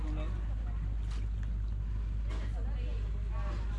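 A motor running with a steady, loud, low drone and an even pulse.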